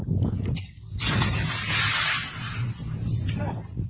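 A person jumping from a small wooden boat into pond water: one large splash about a second in that lasts about a second.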